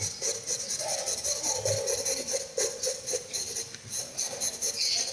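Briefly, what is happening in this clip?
Pencil scratching across paper in quick, repeated short hatching strokes, with brief pauses between runs.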